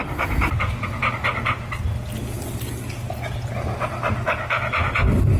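A large American bully / pit bull panting rapidly, short quick breaths in a steady run: stress panting from fear of a thunderstorm. A louder low thump comes about four and a half seconds in.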